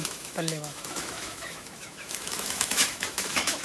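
Domestic pigeons moving about on a concrete rooftop: a run of light clicks and rustles in the second half, after a man's voice briefly at the start.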